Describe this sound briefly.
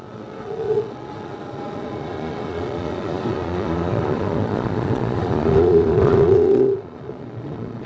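Mazda MX-5 RF's 2.0-litre four-cylinder engine running loud under load.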